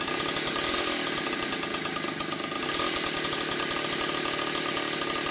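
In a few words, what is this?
motorcycle engine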